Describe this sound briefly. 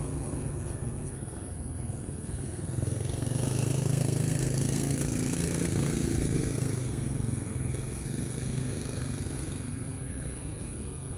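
Road traffic: a motor vehicle engine rumbling steadily.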